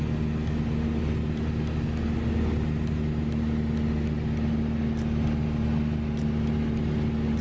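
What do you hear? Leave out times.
Piper light aircraft's piston engine and propeller droning steadily at a constant pitch, heard from inside the cabin in flight.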